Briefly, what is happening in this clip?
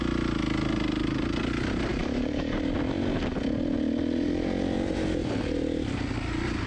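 Kawasaki KX450F dirt bike's single-cylinder four-stroke engine running under way while ridden, its revs rising and falling continuously with the throttle.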